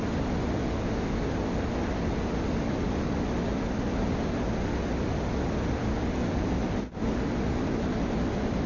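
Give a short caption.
Ship's engine-room machinery running.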